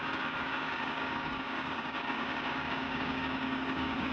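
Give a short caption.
Twin Mercury 225 hp OptiMax two-stroke direct-injection outboards running at speed, with wind and water noise.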